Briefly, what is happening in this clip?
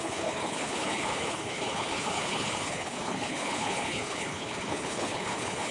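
GWR Class 802 train passing close by, its wheels running on the rails in a steady, loud rumble and hiss.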